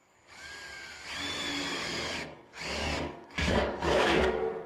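Ryobi 18V cordless drill boring a 5/16-inch bolt hole into the steel wall of a 55-gallon drum, in three runs. First a steady motor whine that steps up in pitch, then a short second run, then a louder, rougher last run.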